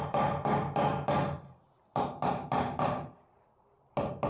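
Mallet knocking an aerated-concrete block down into its mortar bed to bring it level: a run of about five quick knocks, a pause, four more, then two near the end.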